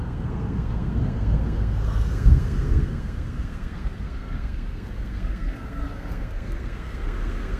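Street ambience: a low, uneven rumble of road traffic mixed with wind buffeting the microphone, with a brief louder bump about two seconds in.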